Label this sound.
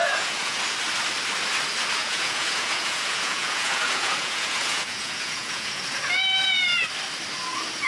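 rooster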